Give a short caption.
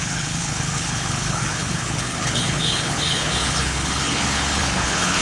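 Street traffic with motorbikes, heard from a moving cyclo, over a steady low rumble of road and wind noise.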